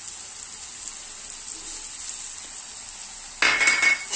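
Sliced onions and oil sizzling steadily in a metal pan as ground masala paste is put into the hot oil in the centre. About three and a half seconds in there is a louder clatter with a brief ringing clink.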